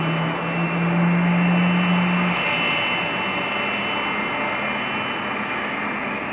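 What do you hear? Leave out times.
Jet airliner engines at taxi power.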